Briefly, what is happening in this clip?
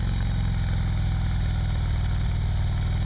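Harley-Davidson touring motorcycle's V-twin running through stock headers with catalyst and SuperTrapp Stout 4-inch slip-on mufflers.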